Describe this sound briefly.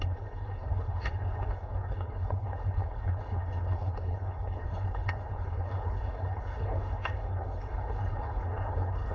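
Steady rumble of wind and road vibration picked up by a handlebar-mounted GoPro Hero 4 on a bicycle rolling along a paved trail, with occasional sharp ticks from bumps in the path.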